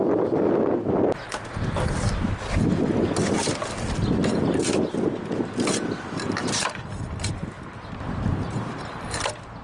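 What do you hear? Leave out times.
Drawknife stripping bark from a poplar pole: irregular scraping strokes along the wood, with several sharp knocks of the blade.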